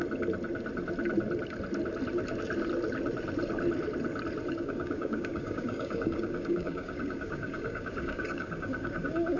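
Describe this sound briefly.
A motor's steady pulsing drone carried through the water and heard underwater, muffled and even throughout.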